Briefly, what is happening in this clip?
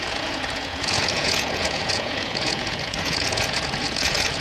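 Battery-powered Plarail toy train heard from on board, running on plastic track. The small electric motor and gearbox whirr steadily under irregular clicking and rattling from the wheels and track joints.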